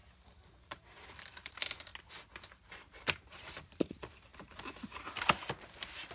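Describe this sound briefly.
A cardboard toy-kitchen box being handled and pried open, heard as a run of scrapes, taps and cardboard rubbing.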